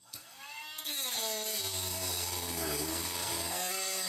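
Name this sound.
rotary tool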